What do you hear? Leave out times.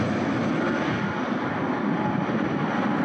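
An ATR 72-600 turboprop airliner's two Pratt & Whitney PW127 engines at takeoff power as it rolls, lifts off and climbs away. There is a steady low propeller hum and a high turbine whine that slowly falls in pitch.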